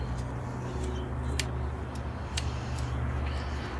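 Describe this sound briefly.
Household scissors snipping through Sarracenia pitcher-plant flower stalks: a few short, sharp clicks.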